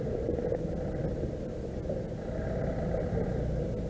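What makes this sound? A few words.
vehicle engine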